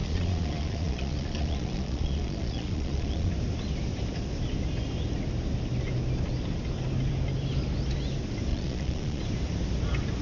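Wind blowing through a rack of wooden ema votive plaques, the plaques knocking together in light, scattered clicks over a steady low wind rumble.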